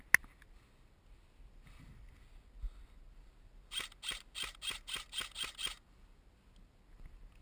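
Airsoft rifle firing a rapid string of about nine semi-automatic shots, about four or five a second, halfway through. A single sharp click comes about half a second in.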